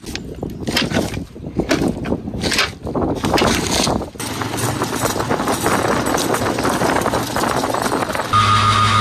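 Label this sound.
tractor engine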